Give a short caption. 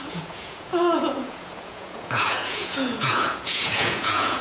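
A man crying.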